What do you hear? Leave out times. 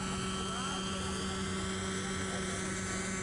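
Radio-controlled model helicopter's glow engine and main rotor running steadily: a constant, high-pitched drone made of several steady tones. Some of the upper tones rise and fall in pitch as the helicopter moves about.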